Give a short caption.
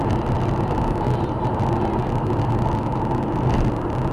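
Car cruising at about 110 km/h on a highway, heard from inside the cabin: a steady drone of tyre and road noise mixed with engine and wind.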